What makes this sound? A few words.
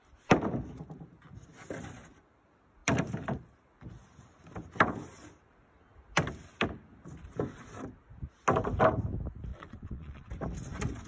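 wooden boards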